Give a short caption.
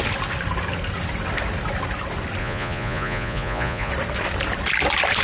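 Shallow creek trickling over stones, with several bursts of splashing as a dog runs through the water.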